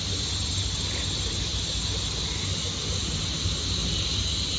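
Steady, continuous high-pitched chorus of insects from tropical forest at dusk, over a low rumble.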